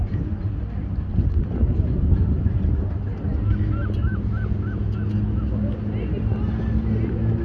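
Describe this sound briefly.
Brass band playing a traditional European march, its low brass holding steady chords that shift pitch now and then.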